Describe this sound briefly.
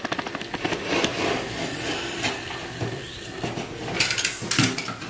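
Utility knife blade cutting and scraping along the caulk joint between a stone vanity backsplash and the wall: a run of quick scratches and clicks of metal on stone.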